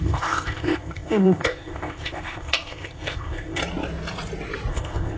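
Close-miked mouth sounds of eating by hand: wet chewing, lip smacks and slurps as many short clicks, with a brief hummed vocal sound about a second in.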